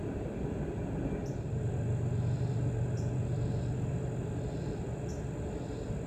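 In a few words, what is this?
freight train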